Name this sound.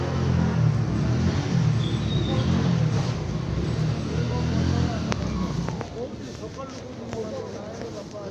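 voices and engine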